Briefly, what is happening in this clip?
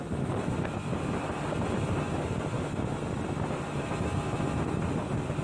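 A 40 hp outboard motor running steadily at speed, driving a heavily loaded longboat, with water rushing along the hull.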